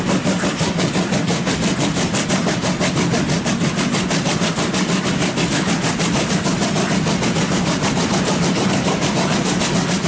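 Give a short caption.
Steam locomotive 41 1144, a two-cylinder DR class 41, chuffing as it pulls away and gathers speed, heard from close behind its tender.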